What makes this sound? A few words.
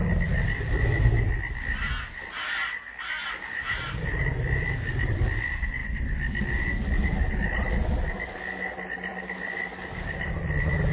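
creature growl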